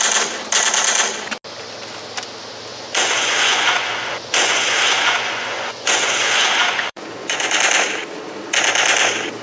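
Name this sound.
gunfire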